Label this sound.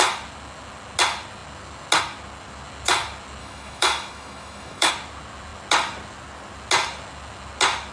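metronome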